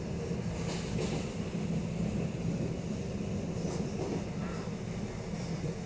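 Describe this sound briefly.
Korail Mugunghwa-ho passenger train running at speed, heard from inside the carriage: a steady rumble of wheels on rail with a constant hum and scattered clicks and squeaks.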